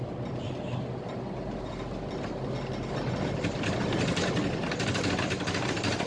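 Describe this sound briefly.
Scania K320IA city bus heard from the driver's cab while driving, with its engine running steadily.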